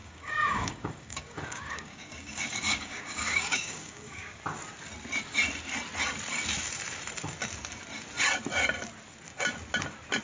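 Food sizzling in oil in a pan, with a metal spatula scraping and clinking against the pan many times. A sharp clink near the end is the loudest.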